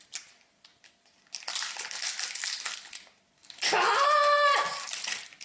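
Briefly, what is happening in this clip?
A small plastic bag crinkling and crackling as it is handled and cut open with scissors, with a few small clicks.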